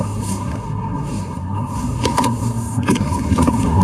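Car engine running, heard from inside the cabin as a steady low hum, with two sharp clicks in the middle and a rising whine near the end as the car gets going.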